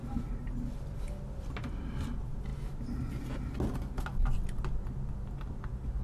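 Small clicks and taps of a printed circuit board and small components being handled and set down on a workbench, with one sharper click about four seconds in.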